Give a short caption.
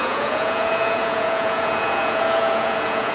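Automated coil-packing line gantry machinery running: a steady motor hum with a few sharp knocks and clanks.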